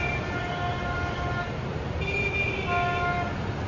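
Car horn sounding in several held blasts, each about a second long, over steady highway road and tyre noise.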